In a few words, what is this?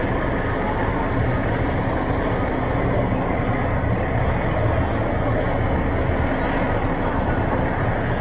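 fire truck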